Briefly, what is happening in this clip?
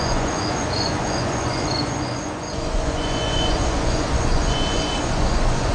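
Evening insects chirping in a quick, even, high-pitched pulse.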